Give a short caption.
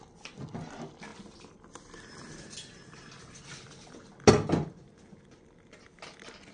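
Hot water poured from an electric kettle into mugs of coffee powder, with a few clinks and knocks of kettle, mugs and spoon.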